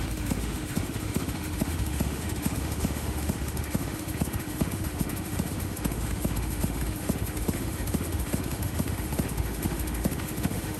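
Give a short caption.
1937 Maytag Model 92 single-cylinder two-stroke gasoline engine running at a steady speed, firing rapidly and evenly while it belt-drives a small water pump.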